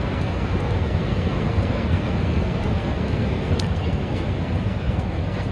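Waves breaking on a beach, a steady wash of surf, with wind rumbling on the microphone.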